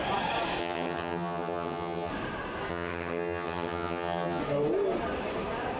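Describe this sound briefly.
Indistinct background voices of people talking in a large indoor public space, over a steady hum of the hall.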